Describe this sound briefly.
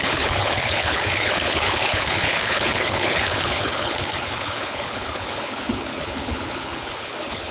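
OO gauge model train running past on the layout track.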